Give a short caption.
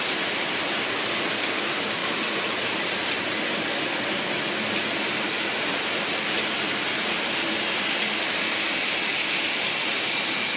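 Hop-picking machine running: a loud, steady mechanical rush and clatter from its spiral cleaning rollers and conveyors carrying hop cones and leaves, with no pauses or changes.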